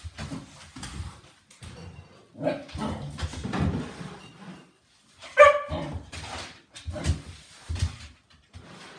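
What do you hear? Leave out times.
Nova Scotia duck tolling retriever in rough play, giving short barks and whines among bumps and scuffles.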